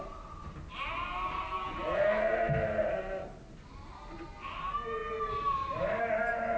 Henceforth, habitual sheep yellings, because of the missing lambs.
Ispagnac, France, 4 March 2015